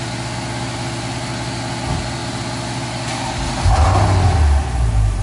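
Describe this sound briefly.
Mercedes-Benz CL63 AMG V8 idling steadily through an exhaust with its resonators deleted.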